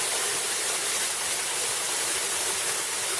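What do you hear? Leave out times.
Small waterfall cascading down over boulders into a rocky pool: a steady, unbroken rush of falling water.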